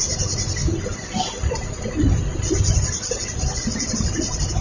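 Felt-tip sketch pen scribbling fast on paper while colouring in a shape: a faint, rapid, scratchy rasp that stops about a second in and starts again near the middle, over soft rubbing of the hand on the paper.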